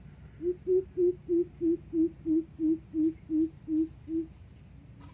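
Greater coucal giving its deep hooting call: a run of about a dozen low 'boop' notes, about three a second, slowing and dropping slightly in pitch toward the end.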